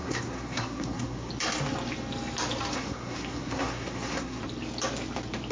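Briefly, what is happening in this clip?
Chickpea-batter-coated eggplant slices deep-frying in hot oil with a steady sizzle.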